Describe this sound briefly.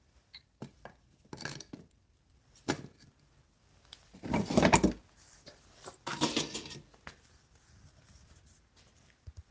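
Irregular clatter and knocks of hard objects being handled, in separate bursts with quiet gaps.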